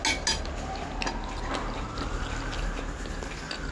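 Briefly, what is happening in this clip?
Close-up chewing of a mouthful of noodles and boiled egg with the lips closed.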